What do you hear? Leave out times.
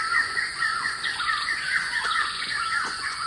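Birds calling over a steady high-pitched insect drone.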